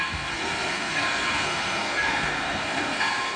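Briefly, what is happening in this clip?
Pere Marquette 1225, a 2-8-4 Berkshire steam locomotive, hissing as steam blows from low at its front while it edges forward.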